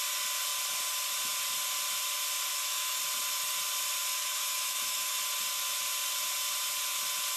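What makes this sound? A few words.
small motor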